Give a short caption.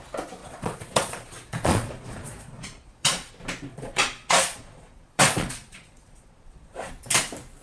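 Metal tin of hockey cards being handled and opened on a glass counter: a string of irregular sharp clicks, taps and clatters of the lid and the tin.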